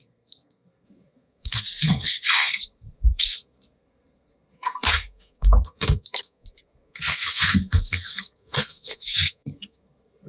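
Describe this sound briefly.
Small magnetic balls clicking and crackling against each other in irregular bursts as a large ball-built model is handled, with a few dull knocks as it is set down onto plastic stands.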